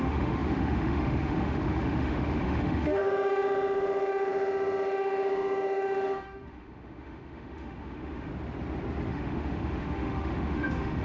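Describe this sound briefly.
CC 201 diesel-electric locomotive running at a standstill with a heavy, steady engine rumble.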